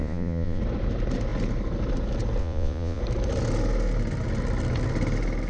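Suzuki DR dual-sport motorcycle running steadily along a dirt trail, its engine mostly buried under a loud, even rumble of noise on the microphone.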